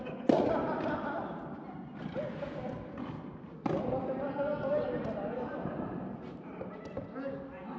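Two sharp hits of a soft tennis ball off a racket, about three and a half seconds apart, echoing in a large indoor hall, with voices calling out between them.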